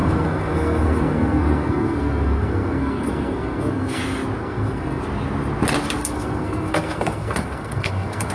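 Steady low rumble of street traffic, with a scatter of sharp clicks and clatters in the second half.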